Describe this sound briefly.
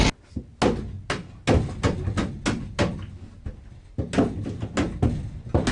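A small vehicle's engine running steadily under way.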